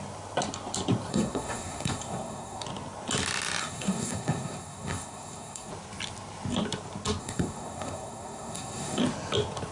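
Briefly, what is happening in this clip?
Plastic Lego bricks clicking and tapping as they are handled and pressed together, in scattered quiet clicks.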